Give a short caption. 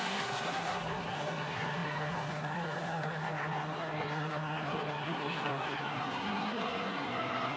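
A pack of small budget race cars lapping a short oval track at speed, several engines running at once, their pitches gliding up and down as the cars pass and go through the turns.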